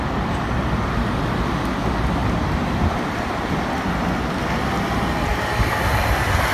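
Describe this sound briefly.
Electric commuter train running on the nearby tracks.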